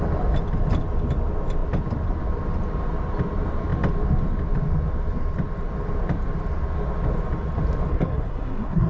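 Amtrak passenger train running at speed, heard from inside the passenger car: a steady low rumble of wheels on rails with a faint steady hum and scattered light clicks and rattles.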